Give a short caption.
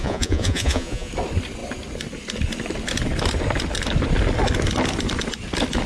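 Mountain bike riding down rough singletrack over roots and rocks: tyres rolling and the bike clattering and rattling with frequent sharp knocks, over a steady low rumble of wind on the handlebar-mounted microphone.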